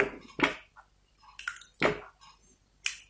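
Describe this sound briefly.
A green plastic spoon stirring and scooping a thick white slime mixture in a bowl, making short sticky clicks and squelches at irregular intervals, about ten of them.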